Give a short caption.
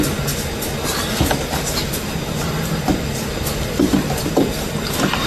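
Scattered light clicks and knocks of plastic and metal parts being handled while refitting a carburetor into a handheld blower's housing.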